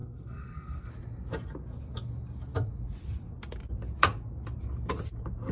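Plastic push-pin clips being pried out of a Subaru Outback Wilderness's plastic engine undercover with a flathead screwdriver: a string of irregular clicks and snaps, the loudest about four seconds in, over a low steady hum.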